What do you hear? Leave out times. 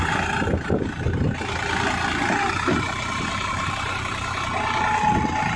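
Small diesel tractor engine running hard under load as the tractor tries to drive out of deep mud.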